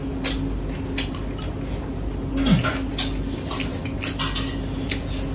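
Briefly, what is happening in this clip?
Eating sounds: scattered wet clicks and smacks of chewing fish head and of fingers working food against stainless steel plates, over a steady low hum.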